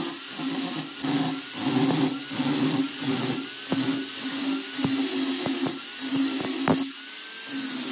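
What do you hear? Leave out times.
Angle grinder with an abrasive disc grinding a steel hammer head: a high motor whine and grinding hiss that dip over and over as the disc is worked across the metal, the pitch sagging and recovering with the load.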